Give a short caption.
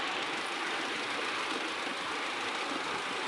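Steady running noise of a ride-on miniature live-steam train on the move.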